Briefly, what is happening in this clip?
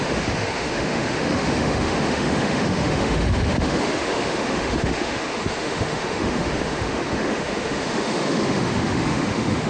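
North Sea surf and strong wind on an open beach, a steady rushing noise, with gusts now and then buffeting the microphone in low thumps.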